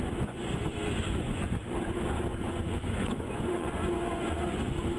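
Wooden-bodied railway wagon rolling slowly along the track: a low rumble with irregular clatter and knocks from the wheels and running gear, and a steady pitched tone that comes and goes.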